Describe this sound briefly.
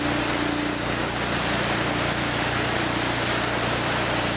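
Motorboat engine running at a steady pitch, with water rushing and splashing past the hull.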